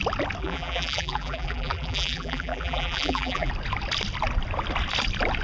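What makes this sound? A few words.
kayak paddle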